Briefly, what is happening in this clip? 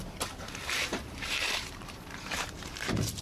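Car door and footsteps on gravel.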